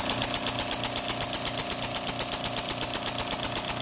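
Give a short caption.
Small single-cylinder engine converted from a two-stroke generator, running on compressed air through a solenoid inlet valve.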